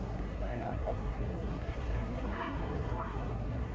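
Busy city street traffic, cars and motorbikes running past, over a steady low rumble, with brief snatches of people talking nearby.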